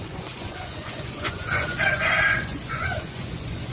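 A rooster crowing once, starting about a second in and lasting about a second and a half, over a steady low rumble.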